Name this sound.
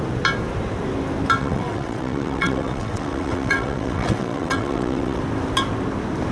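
metal clink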